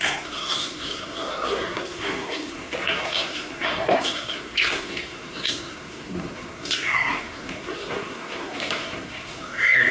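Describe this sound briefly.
Close-miked chewing of French fries.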